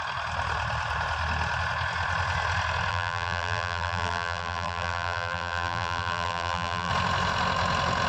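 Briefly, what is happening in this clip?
Belarus 510 tractor's diesel engine running steadily as it works the dirt field with its front blade and rear cultivator, growing louder as it approaches.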